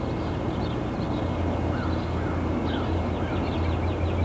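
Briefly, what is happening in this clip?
Dawn birdsong: several birds calling in short, quick, high chirps, over a low steady hum.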